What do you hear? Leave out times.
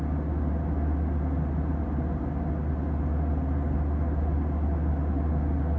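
Airbus A320 cabin noise in flight: a loud, steady low drone of the jet engines and airflow, heard from inside the cabin at a window seat.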